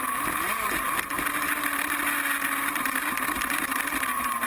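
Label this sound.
kart engine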